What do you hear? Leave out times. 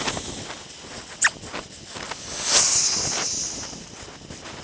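Wind buffeting the microphone in repeated gusts of hiss.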